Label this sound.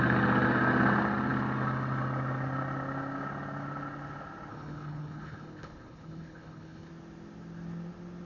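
vehicle engine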